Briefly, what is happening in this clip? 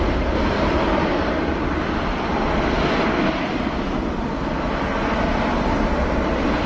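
Boeing 747-400 freighter's four turbofan engines at takeoff thrust during the takeoff roll: a loud, steady jet noise that swells gently a couple of times.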